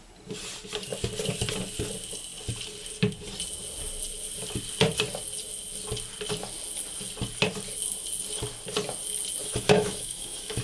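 Compressed air from a bicycle pump hissing steadily through a washing-machine water-inlet solenoid valve that has just been switched off and closed: a small air leak past the valve, which still needs more oiling. The hiss starts about half a second in, with scattered clicks and knocks over it.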